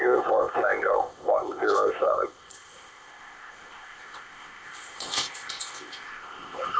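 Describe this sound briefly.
A distant operator's voice received on single sideband through an Icom IC-7851 transceiver on the 20-metre band. It sounds thin and cut off at the top, with two stretches of talk and a faint static hiss in the gap between them.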